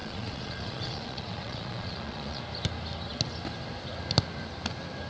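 Several sharp thuds of boots punting rugby balls, the loudest right at the start and more at irregular intervals, over steady background noise.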